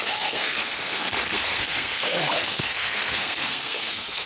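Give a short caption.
Spruce branches brushing and rustling against the body while someone pushes through them on foot over dry forest litter.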